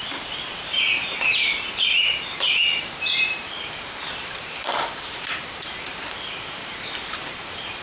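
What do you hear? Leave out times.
Scattered light clicks and taps of a glass screen panel and the display layers being pressed into a GPS unit's metal LCD frame.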